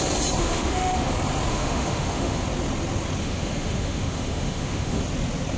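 Steady hum and noise of workshop machinery running, with a high hiss that cuts off about a second in.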